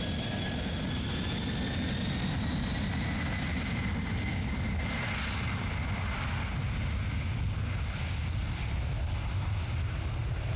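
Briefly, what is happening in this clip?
Boeing 747-400F freighter's four jet engines spooling up for takeoff. A steady whine first.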